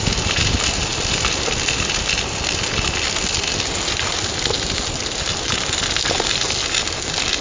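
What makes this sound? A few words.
campfire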